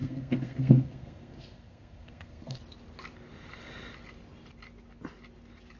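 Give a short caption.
Grey plastic Duotight push-in fittings being screwed by hand onto the threaded metal outlets of a four-way CO2 gas manifold: soft scattered clicks and taps of plastic and metal handling.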